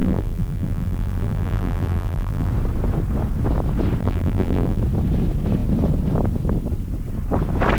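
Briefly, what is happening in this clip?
Wind buffeting the microphone, a steady low rumble.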